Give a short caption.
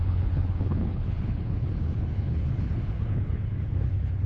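Motorbike engine running under way, heard from the back seat, with wind buffeting the microphone.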